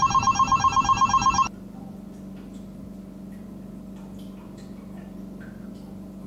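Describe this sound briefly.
Telephone ringing in the classic trilling bell pattern.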